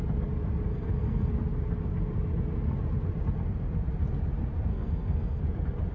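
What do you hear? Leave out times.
Inside the cabin of a 2001 Chevrolet Camaro Z28 SS on the move: its 5.7-litre LS1 V8 runs steadily at low revs, under a strong low rumble from the road and tyres.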